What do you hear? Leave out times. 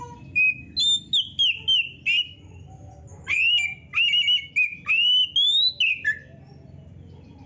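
Oriental magpie-robin (kacer) singing loudly in four bouts of rapid, varied whistled notes that sweep up and down in pitch, with short pauses between them, over a faint low hum.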